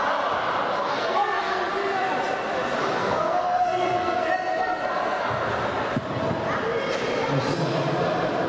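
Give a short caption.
Several voices shouting almost without pause, echoing in a large hall, with a few short thuds among them.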